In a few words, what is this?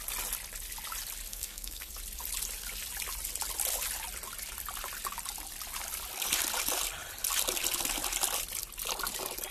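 water tap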